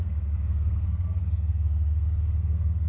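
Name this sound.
locomotive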